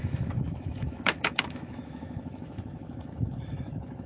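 An engine runs with a steady low throb, and two sharp clicks come about one and a half seconds in.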